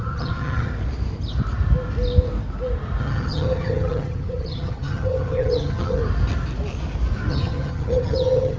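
Birds calling: repeated short mid-pitched notes and quick high downward chirps, over a steady low rumble.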